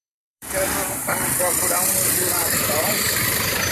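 City street traffic noise, a steady rumble and hiss from passing vehicles, with indistinct voices in the background; it starts about half a second in.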